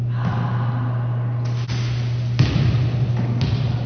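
Volleyballs being set by hand and bouncing on a hardwood gym floor: a series of separate thumps, the loudest about two and a half seconds in. A steady low hum runs underneath.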